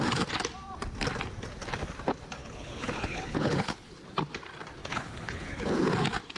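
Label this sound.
skateboard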